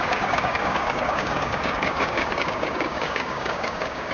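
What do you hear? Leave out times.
Miniature 10¼-inch gauge steam locomotives running past, with quick rhythmic exhaust chuffs and the clatter of wheels on the rails.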